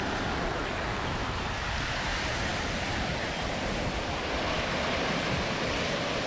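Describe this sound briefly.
Sea surf washing up and breaking on a sandy shore as a steady rush of water noise, with wind rumbling on the microphone.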